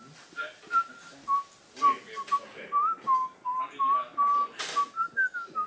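A man whistling a meandering tune through pursed lips: a string of short, clear notes with small slides up and down between them.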